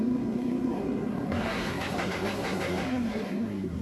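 Motorcycle engine revving: a steady note, then a sharp rev about one and a half seconds in, after which the pitch falls away over the last second.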